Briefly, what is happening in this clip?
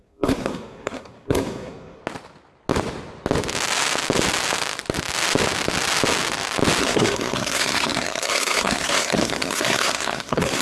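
Fireworks going off.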